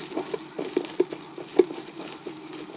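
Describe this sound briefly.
Gloved hands squishing and squeezing a thick, wet chicken and gram-flour batter in a stainless steel bowl.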